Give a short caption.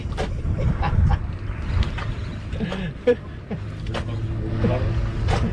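Steady low rumble of a motor and wind on an open outrigger fishing boat, with a few sharp knocks.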